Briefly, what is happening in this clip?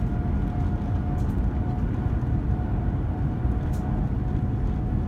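Boeing 787-9 jet engines heard from inside the cabin: steady at low thrust.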